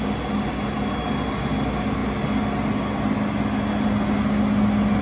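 Steady machine hum with a strong low tone, swelling slightly near the end.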